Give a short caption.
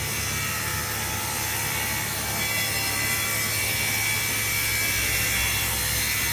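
Multiblade stone mosaic cutting machine running steadily: a low motor hum under the continuous high hiss of its saw blades cutting stone.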